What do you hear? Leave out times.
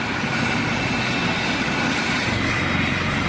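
Maryland State Police AgustaWestland AW139 helicopter running with its rotor turning: a steady, loud engine and rotor noise with a low, rhythmic beat from the blades.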